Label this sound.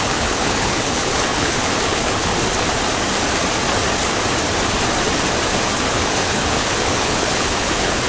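rain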